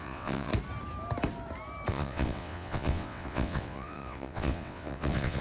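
Fireworks display: aerial shells bursting one after another in quick, irregular succession, about two or three sharp bangs a second.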